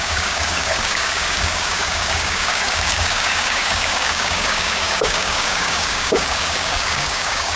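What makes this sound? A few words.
stream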